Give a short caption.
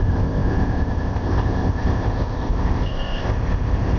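Steady wind rush and engine noise from a motorcycle riding through traffic.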